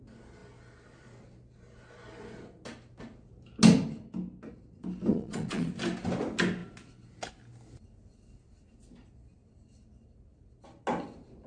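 Wood and tools handled on a wooden workbench: a light rustle, then one loud knock about three and a half seconds in, a run of clunks and rattles over the next few seconds, and another sharp knock near the end.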